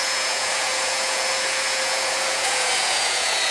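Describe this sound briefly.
Festool Domino DF 500 joiner running with an 8 mm cutter set to 15 mm depth, plunge-cutting mortises into plywood, with its dust extractor drawing through the hose. A steady motor whine starts suddenly and dips slightly in pitch a few times under load before recovering.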